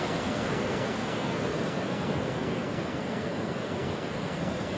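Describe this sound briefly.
Ocean surf: waves breaking and washing in a steady, continuous rush.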